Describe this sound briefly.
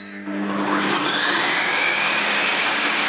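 Cecotec Mambo 10070 kitchen robot starting up: two short clicks.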